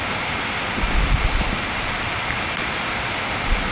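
Steady low hiss of room tone and microphone noise, with one sharp click a little after the middle and a few faint low thumps.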